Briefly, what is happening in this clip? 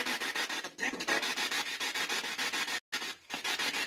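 Spirit box radio sweeping through stations, played through a small external speaker.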